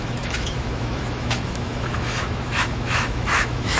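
Fingers raking through silica gel crystals in a plastic tray: faint gritty scratching and rustling, with several short rustles, most of them in the second half.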